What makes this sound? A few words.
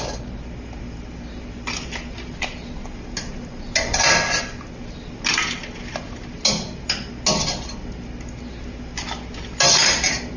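ladle and pot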